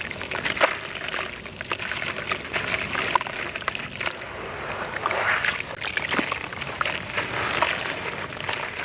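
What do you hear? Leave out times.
Lumps of wet sand-and-cement paste crushed by hand in a plastic tub of muddy water. Gritty crumbling with many small crackles, and sloshing and splashing as the pieces drop into the water.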